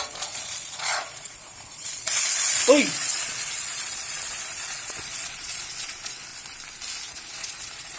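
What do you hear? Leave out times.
Adai batter sizzling in ghee on a hot dosa tava, with a steel spatula scraping across the pan.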